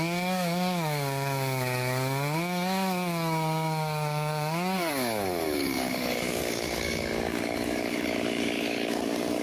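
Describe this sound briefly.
Stihl MS 382 two-stroke chainsaw cutting through a rain tree's trunk.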